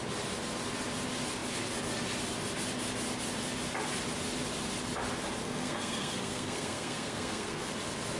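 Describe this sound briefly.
A board duster rubbing back and forth in quick strokes across a writing board, wiping it clean.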